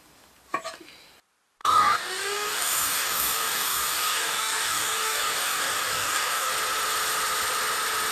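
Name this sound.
circular saw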